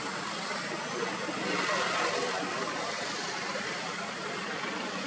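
Steady outdoor background hiss with no distinct calls or knocks, swelling slightly about two seconds in.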